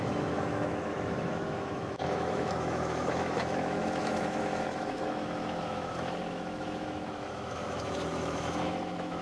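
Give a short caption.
John Deere compact tractor's diesel engine running steadily at working speed as it drives with a load in the front-loader grapple, its pitch shifting briefly a few times.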